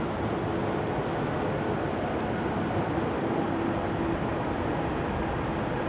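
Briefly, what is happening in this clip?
Boeing 777-300ER's twin GE90 turbofan engines on short final and landing.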